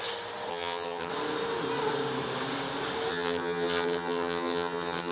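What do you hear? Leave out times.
Bissell PowerForce Helix Turbo bagless upright vacuum running over a shag rug and sucking up dry dirt and debris: a steady motor whine over rushing air, with a couple of sharp clicks as bits are picked up.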